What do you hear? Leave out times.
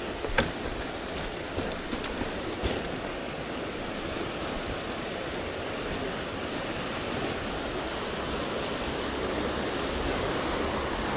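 Steady rush of river water spilling over a low weir.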